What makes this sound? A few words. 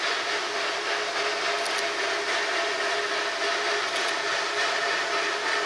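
steam train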